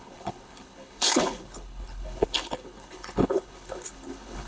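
Cardboard box being handled and slit open with a knife: one sharp click about a second in, then a few faint ticks and scrapes.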